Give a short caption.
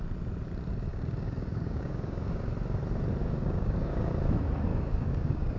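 Motorcycle riding in traffic: engine running steadily under a low rumble of road and wind noise, growing gradually louder.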